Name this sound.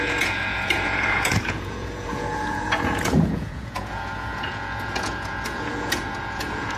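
donut machine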